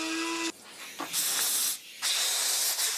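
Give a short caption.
Small high-speed rotary tool grinding away burrs around the drilled and tapped scope-base screw holes inside a Remington 700 steel receiver, so the bolt will slide in smoothly.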